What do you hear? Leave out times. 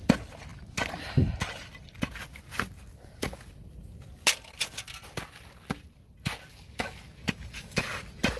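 A long metal ice bar jabbed repeatedly into thin shore ice.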